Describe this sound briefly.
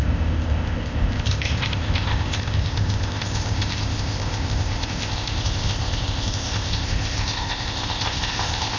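Churro dough deep-frying in hot oil in a small pot, a steady sizzle and crackle over a low steady hum.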